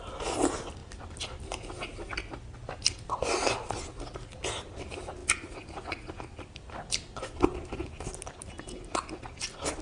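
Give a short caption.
A man biting and chewing curried mutton leg meat off the bone, close to the microphone, with irregular sharp mouth clicks throughout.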